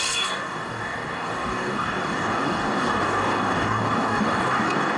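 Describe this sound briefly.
Articulated street tram passing close by.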